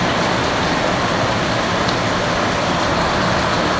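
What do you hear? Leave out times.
Heavy rain pouring onto a flooded concrete alley, drops splashing on a sheet of running water as a steady hiss.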